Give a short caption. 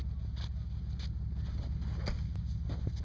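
Steady low rumble of wind buffeting the camera's microphone, with scattered knocks and rubs from the camera being handled.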